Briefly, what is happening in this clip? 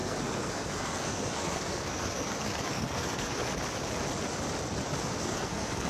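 Steady, loud rushing noise of a moving train, heard from the train with wind blowing on the microphone.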